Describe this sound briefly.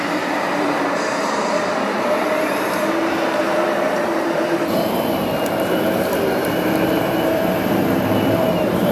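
Radio-controlled scale model trucks driving: the steady whine of small electric motors and gearboxes over a background of hall noise.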